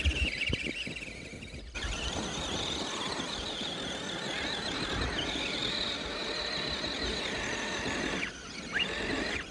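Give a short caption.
High-pitched electric motor and drivetrain whine of a scale RC 4x4 truck, wavering up and down as its tyres spin in wet snow.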